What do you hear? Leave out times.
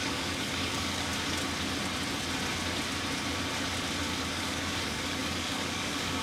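Steady hum and whir of a running motor, unchanging throughout.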